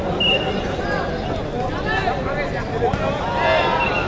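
Many overlapping voices of a large outdoor crowd of spectators and players talking and calling out during a volleyball match, with a single sharp knock about three seconds in.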